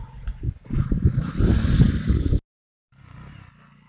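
Bajaj CT 125 motorcycle's single-cylinder engine running hard under throttle, loud and close to the microphone. It cuts off suddenly about two and a half seconds in, leaving only faint background noise after a short gap.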